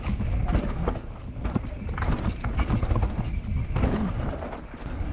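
Mountain bike rolling fast down a dirt forest trail, heard from a camera mounted on the bike: a steady low rumble of tyres on the dirt, with dense, irregular rattling and knocking from the bike over the bumps.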